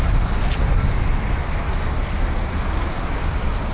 Xinsheng Park - Taipei EXPO Park - walking in the Park
in the Park, Environmental sounds, Birds singing, Traffic Sound, Aircraft flying through, Tourist, Clammy cloudy, Binaural recordings, Zoom H4n+ Soundman OKM II